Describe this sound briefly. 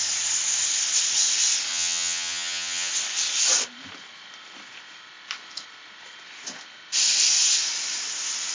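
High-pressure washer lance spraying strong alkaline cleaner at about 2 MPa onto an air conditioner's aluminium heat-exchanger fins: a steady hiss of spray.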